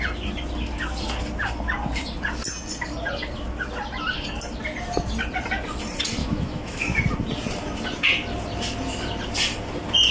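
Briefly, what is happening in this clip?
Chickens and other caged birds calling: many short scattered chirps and clucks, with a few sharp clicks.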